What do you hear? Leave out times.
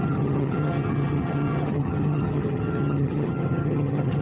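Tracked excavator's diesel engine running steadily under load as the machine moves through mud and water, heard from inside the cab.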